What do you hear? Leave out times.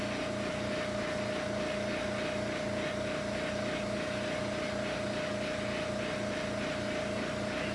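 Air compressor running steadily, with a constant hum and a fast, even low chugging underneath.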